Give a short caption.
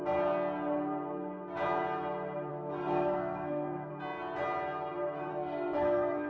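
Bronze church bells cast by Michiels of Tournai in 1957, swinging and ringing together up close in the belfry.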